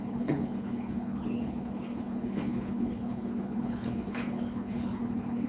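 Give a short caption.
A steady low hum with a few light clicks and taps.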